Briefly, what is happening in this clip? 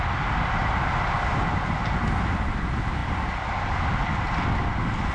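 Steady wind buffeting on a GoPro microphone while cycling along a road, a constant low rumble and rush.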